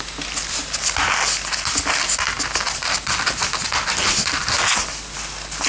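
Coton de Tulear puppies pawing and scrabbling at the edge of a furniture surface: a run of sharp clicks and scratches starting about half a second in and dying down near the end.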